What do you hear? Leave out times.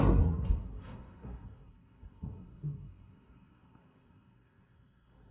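Doors of a 1990s ZREMB passenger lift closing.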